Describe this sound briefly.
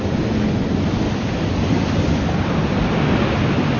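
Wind buffeting the microphone over water sloshing and lapping in a swimming pool stirred into waves, the noise swelling and easing.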